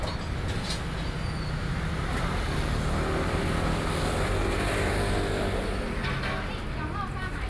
Lianyun St., Zhongzheng Dist., Taipei City - Around the corner